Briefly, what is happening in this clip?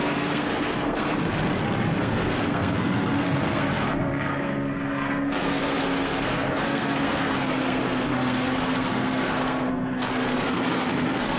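Propeller aircraft engine droning steadily, a loud roar with a hum that sinks slowly in pitch.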